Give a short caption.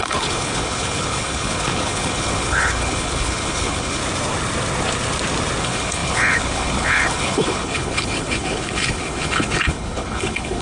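Glowing charcoal tipped from a metal scoop onto a metal pot lid, heaped on top for dum cooking.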